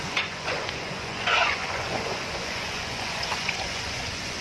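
Frozen par-fried potato fries deep-frying in hot oil: a steady sizzle with a few sharper crackles, the loudest about one and a half seconds in.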